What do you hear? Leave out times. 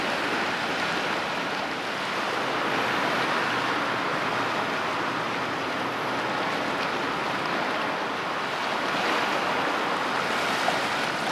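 Waves washing on the water's edge: a steady rushing hiss that slowly swells and eases, with wind mixed in.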